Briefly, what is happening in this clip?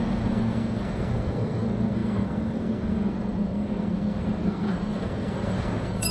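Five Mercury 400 outboard engines on a Scout 53 LXF running at speed: a steady low engine drone over the rush of spray from the hull, with wind on the microphone.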